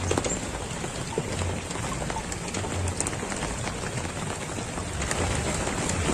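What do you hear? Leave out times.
Light rain falling on the water and the raft.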